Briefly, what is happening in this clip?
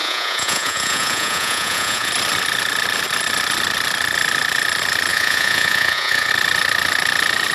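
Corded electric demolition hammer with a chisel bit hammering into a masonry wall, running almost without pause: rapid blows under a steady high motor whine.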